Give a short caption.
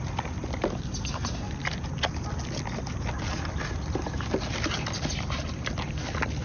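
Dogo Argentino puppy eating a raw meat meal from a steel bowl: wet chewing and smacking, with irregular sharp clicks all through.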